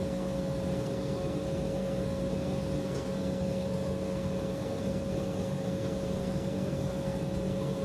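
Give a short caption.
Embraer E190's twin GE CF34 turbofan engines heard from the cabin over the wing: a steady hum.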